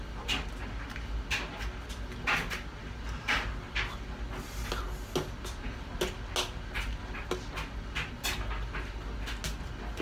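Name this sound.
hands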